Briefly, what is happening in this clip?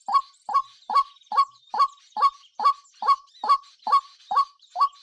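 White-breasted waterhen calling.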